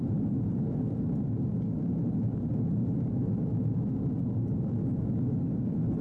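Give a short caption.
Steady rumble of an Airbus A330-300's engines and rushing air heard inside the passenger cabin at a window seat as the airliner climbs out through the clouds.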